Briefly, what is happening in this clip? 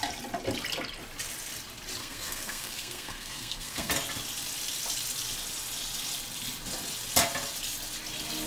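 Washing up at a kitchen sink: a tap running, with scattered clinks and knocks of dishes.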